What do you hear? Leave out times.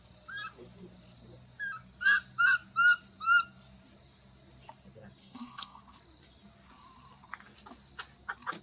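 A steady high insect drone runs throughout.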